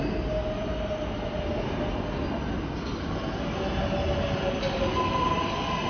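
Subway train running through the station: a steady rumble with a faint wheel squeal that slides slowly lower, a higher steady tone coming in about four and a half seconds in, and sharp clacks of wheels over rail joints near the end.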